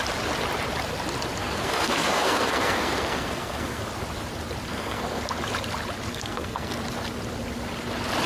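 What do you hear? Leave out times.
Waves breaking and washing up a shore.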